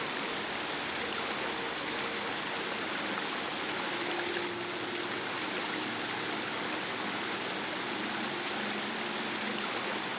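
Shallow creek water rushing steadily over rocks.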